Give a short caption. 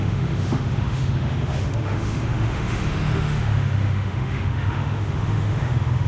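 Street traffic: a motor vehicle engine running steadily nearby, with a constant low hum.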